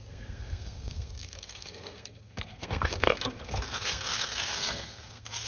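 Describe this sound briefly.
Footsteps and brushing through dry fallen leaves and brittle twigs.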